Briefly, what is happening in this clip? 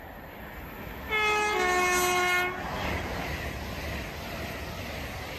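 An LNER express passenger train approaching and passing at speed.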